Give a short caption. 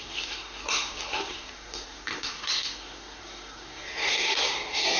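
A person eating instant rice noodles from a pot with a fork: small clicks and chewing.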